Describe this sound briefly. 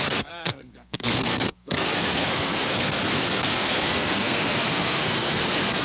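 Steady hiss from an old videotape soundtrack.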